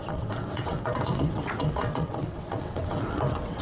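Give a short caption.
Screwdriver tightening the Phillips-head screws of a yagi antenna's boom-to-element clamps, giving a run of short, irregular clicks.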